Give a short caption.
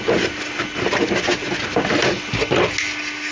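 Hard 3D-printed plastic seed-starting cells clicking and clattering in irregular bursts as they are handled, pulled out of and pushed back into a printed cell tray.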